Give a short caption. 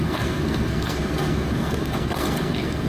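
Freestyle skateboard tricks on flat asphalt: a string of irregular sharp wooden clacks as the deck and tail hit the ground.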